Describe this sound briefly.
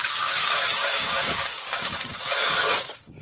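Ice auger driven by a cordless drill boring through lake ice, the bit grinding and throwing out ice chips.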